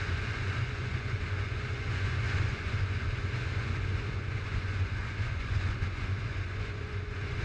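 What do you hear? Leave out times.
Motorcycle engine running steadily at cruising speed, under a constant rush of wind and road noise on the bike-mounted microphone.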